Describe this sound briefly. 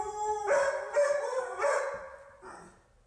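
Dog howling.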